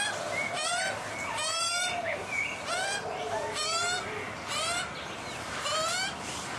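Pacific black duck ducklings peeping. One loud high call comes roughly once a second over a steady chorus of softer peeps.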